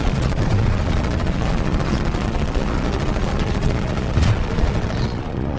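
Rapid machine-gun fire from World War II fighter planes over the steady drone of their piston engines, with a sharp crack about four seconds in. This is a film battle sound mix.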